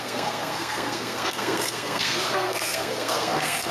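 Busy workshop hall noise: background voices with a few light clicks of small parts being handled.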